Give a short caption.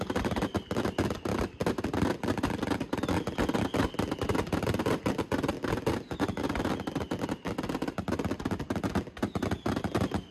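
Fireworks display barrage: a rapid, unbroken stream of bangs and crackling from aerial shells bursting overhead.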